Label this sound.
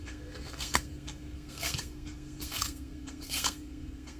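trading cards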